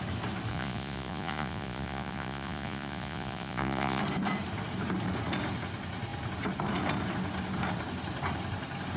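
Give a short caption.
Caterpillar 320D hydraulic excavator's diesel engine running steadily as the machine travels on its crawler tracks over gravel, with scattered clanks and crunches from the track links and stones.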